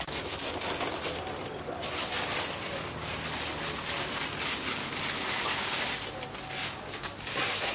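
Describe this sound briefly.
Hands-on cleaning and handling noise: rustling, scraping and light clicks.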